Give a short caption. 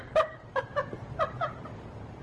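A woman laughing hard in strings of short giggling bursts.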